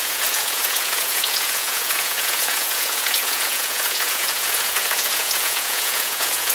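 Heavy rain falling steadily, with a dense hiss and many sharp drop ticks.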